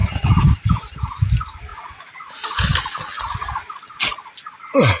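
Bare hands scraping and rummaging in loose soil and dry twigs at a burrow entrance, in a run of scuffs, a brief rustle and a click. About four and a half seconds in comes a short, loud cry that falls steeply in pitch.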